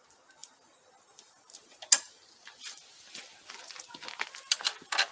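Scattered wooden knocks and clicks as pallet-wood planks are handled and fitted onto a metal bench frame, with one sharp knock about one and a half seconds in and a quick run of clicks near the end.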